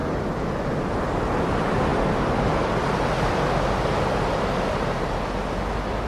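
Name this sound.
ocean waves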